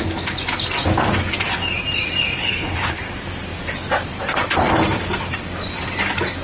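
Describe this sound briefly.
Birds chirping in short repeated calls, with scattered knocks and scrapes of a small dog's paws and nose against a wheelbarrow's rubber tyre and wooden porch boards.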